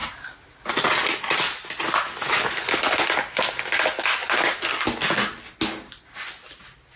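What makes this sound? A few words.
packaging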